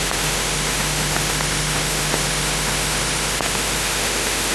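Soundtrack background noise in a pause of speech: a steady hiss with a low mains-type hum under it, and a couple of faint clicks, the clearer one about three and a half seconds in.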